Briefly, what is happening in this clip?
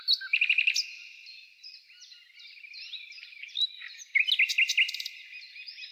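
Several songbirds singing together.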